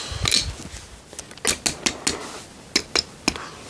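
Light, sharp clicks and taps at irregular intervals: a single one early, then a quick run of four, then another run of four near the end.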